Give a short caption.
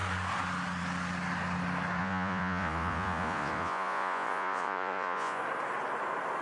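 Freeway traffic: a continuous rush of tyres and engines from passing cars.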